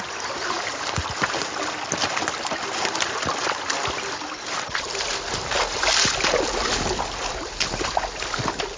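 Shallow stream running over rocks, with irregular splashes of boots wading through the water.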